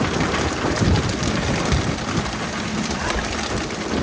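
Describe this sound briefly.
Pole-and-line fishing boat at work: a steady engine hum under a constant hiss of water spray, with many scattered slaps and knocks as skipjack tuna are poled out of the water and land on the deck.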